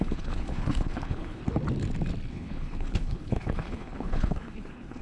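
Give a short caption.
Downhill mountain bike ridden fast over a rocky dirt trail: tyres running over dirt and stones, the bike knocking and rattling over bumps, with wind buffeting the camera microphone.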